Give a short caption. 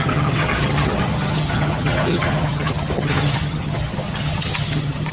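Steady high-pitched insect drone over a low outdoor rumble, with a few short clicks and rustles.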